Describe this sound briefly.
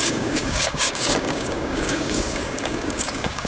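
Large knife cutting through a big fish behind the head, crunching through bone and skin in a run of irregular sharp snaps and crackles.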